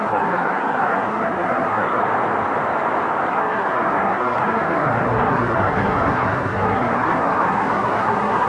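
Steady outdoor background noise: an even, wide rumble with no distinct events, swelling slightly in the middle.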